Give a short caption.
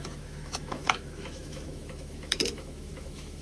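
Metal hand tool scraping and tapping at a backhoe's battery terminal post and cable clamp to clean off built-up grime: irregular sharp clicks and short scrapes, sometimes several in quick succession.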